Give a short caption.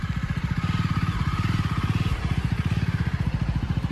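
Jawa 42 motorcycle's single-cylinder engine running as the bike is ridden up and brought to a stop, an even low pulsing exhaust note that grows louder as it nears.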